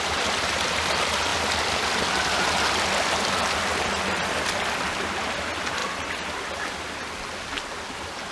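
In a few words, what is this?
creek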